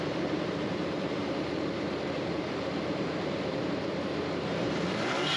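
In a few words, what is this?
truck engine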